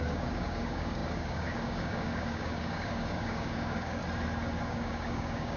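Nori harvesting boat's engine and machinery running steadily with an even low drone as the boat moves out of the net set.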